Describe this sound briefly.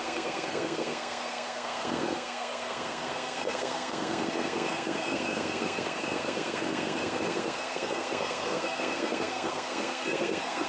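Electric hand mixer running steadily at speed, its beaters whipping egg whites and sugar into meringue, with a steady motor whine and irregular knocks from the beaters in the bowl.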